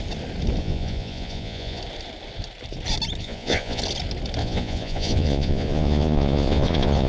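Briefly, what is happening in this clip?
Mountain bike riding down a loose, rocky trail: tyres rolling and crunching over gravel and stones.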